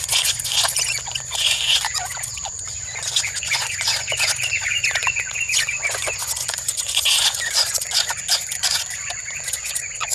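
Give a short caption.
Birds chirping over a steady high-pitched insect drone.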